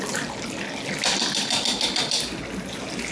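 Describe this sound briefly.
Battered fish deep-frying in hot oil at browning temperature, a steady bubbling sizzle.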